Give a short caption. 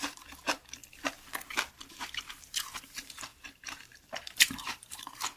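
Close-miked chewing of a mouthful of food at an eating-show meal of raw Spanish mackerel and side dishes.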